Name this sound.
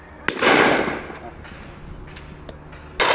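shotgun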